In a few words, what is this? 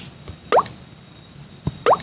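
tablet UI sound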